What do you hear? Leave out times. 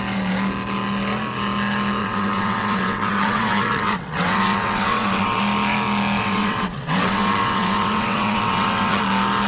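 Offshore race boat engines running at high speed: one steady engine note that dips down in pitch and recovers, again and again, broken by several sudden short gaps.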